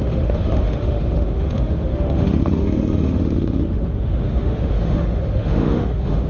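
Harley-Davidson Low Rider's V-twin engine running at low speed in slow traffic, among other motorcycle engines. About two seconds in, an engine revs up and back down for about a second and a half.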